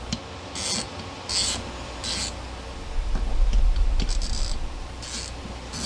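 7/16 inch screws being backed out of the lift's cast gearbox with a wrench: short rasping, scraping strokes about once a second, with a low rumble from handling through the middle.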